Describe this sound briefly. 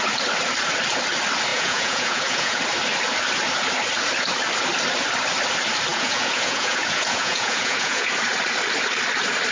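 Steady rushing of flowing water from a forest stream, even and unbroken.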